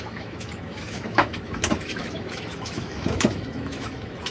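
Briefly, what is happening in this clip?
Towboat engine throttled up.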